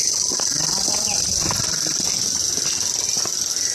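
A steady, high-pitched drone of insects in the trees, with faint distant voices beneath it.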